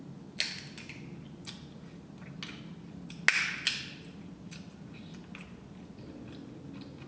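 Shellfish shells being cracked and peeled by hand from a seafood boil: a few sharp snaps, the loudest about three and a half seconds in, with faint ticks and rustles between.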